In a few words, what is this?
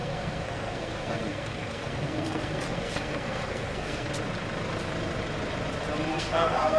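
people talking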